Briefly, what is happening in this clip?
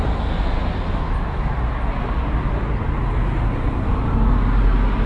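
Road traffic on a street.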